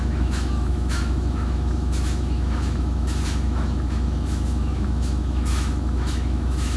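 A steady low hum, with brief rustles and soft clicks scattered through it as hands move through hair and handle a makeup stick.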